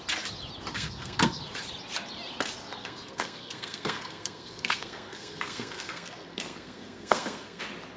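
Footsteps and knocks of people walking in through a doorway, an irregular run of clicks and taps with a couple of louder thumps, one about one and a half seconds in and one near the end.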